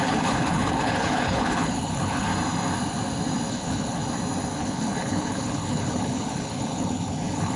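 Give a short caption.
A few sharp clicks and knocks.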